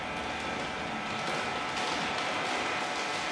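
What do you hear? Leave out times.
External-nozzle vacuum packing machine running: its vacuum pump hums steadily with a hiss as it draws the air out of a large bag on a carton.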